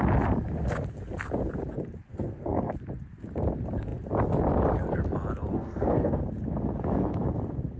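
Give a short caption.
Wind buffeting the camera microphone in uneven gusts, with footsteps on pavement.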